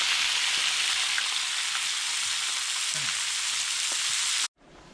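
Flounder frying in a cast iron pan on a camp stove: a steady, loud sizzle that cuts off abruptly near the end, leaving a much quieter low background.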